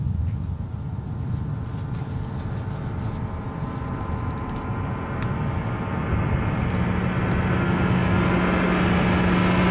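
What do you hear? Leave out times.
Low rumbling suspense drone from a horror score.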